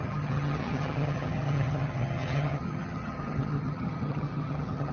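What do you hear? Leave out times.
Flatbed tow truck's engine running steadily, with road traffic passing.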